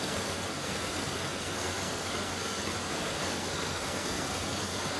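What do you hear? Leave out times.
Steady hiss of compressed air from a gravity-feed paint spray gun spraying paint, continuous and even throughout.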